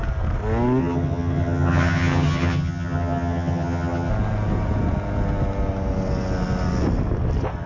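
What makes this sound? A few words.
dirt bike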